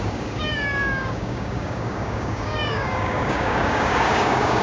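A cat meows twice, about two seconds apart, each meow falling in pitch, over a steady low background hum.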